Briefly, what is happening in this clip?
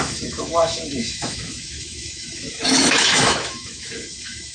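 Kitchen tap running into a sink as dishes are washed by hand, a steady rush of water. Late on, several loud clatters of dishes knocking together in the sink.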